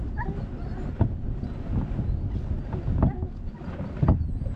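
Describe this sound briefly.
A kayak hull being dragged by its bow handle over grass and dry weeds: a continuous scraping rumble with many small crackles and knocks as stalks break and the hull bumps along.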